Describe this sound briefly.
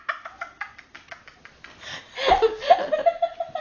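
A woman laughing in a long run of quick giggles.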